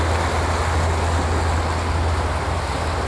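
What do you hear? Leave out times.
Avoca River flowing over a shallow stony bed: a steady rush of water, under a steady low rumble.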